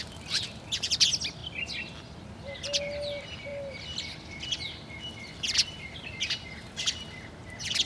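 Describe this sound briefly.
House sparrows chirping busily, many short, sharp chirps overlapping.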